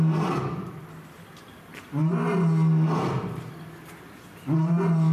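Male lion roaring: a series of long calls, each with a steady low tone, repeating about every two and a half seconds.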